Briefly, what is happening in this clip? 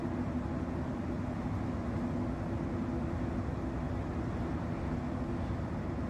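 Montreal Metro AZUR rubber-tyred train heard from inside the car.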